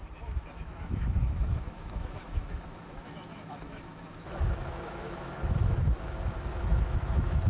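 Wind buffeting the microphone in low, gusty rumbles. From about halfway, a steady engine hum and people talking come in.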